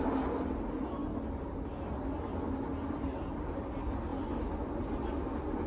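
CTA 2600-series rapid transit car running along the track, heard from inside the car: a steady noise of wheels and running gear. A humming tone is strongest at first and fades after about a second.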